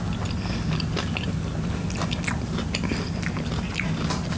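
People chewing and biting food close to the microphone: faint wet chewing and small crunches with irregular light clicks, one sharper click about four seconds in.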